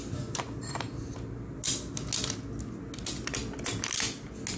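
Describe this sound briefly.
Irregular small clicks, taps and crinkles of hands working in an open laptop: a SO-DIMM RAM module is fitted into the memory slot of a Lenovo ThinkPad P53 under its black plastic shield film.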